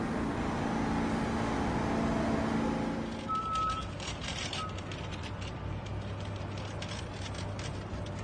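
Subway platform noise with a steady hum from an R46 train standing at the station. About three and a half seconds in it gives way to street traffic with a low steady engine hum from a bus, two short beeps and scattered clatter.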